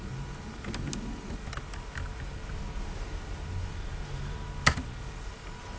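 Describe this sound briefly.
Computer keyboard keys being typed slowly as a terminal command is entered.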